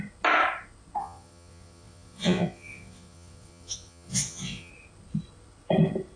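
Kitchen knife cutting through a ridge gourd and knocking on the countertop, with pieces set down on a ceramic plate: about seven short, separate soft knocks and clicks, the loudest a brief sound near the start.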